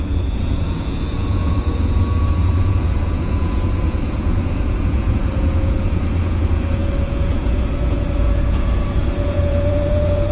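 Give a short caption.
Tram-train running on rail track, heard from inside the cab: a steady low rumble of wheels on rails, with the traction motors' whine climbing in pitch as it picks up speed.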